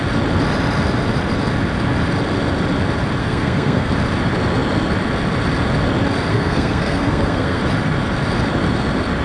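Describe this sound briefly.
Electric motor and propeller of an FPV Raptor model plane, picked up by its onboard action camera: a high whine over heavy rushing air.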